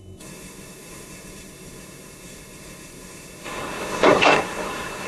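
Steady electrical hum with a faint tone from a VHS tape's blank blue-screen lead-in. About three seconds in, the camcorder sound cuts in with tape hiss. Two short splashes follow close together, then a third near the end, as a snakehead lunges at a hand at the aquarium's water surface.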